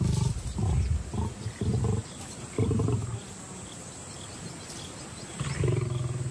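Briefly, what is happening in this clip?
Lions growling and snarling in a squabble over a carcass, as a young male lion lunges in among the lionesses at their kill.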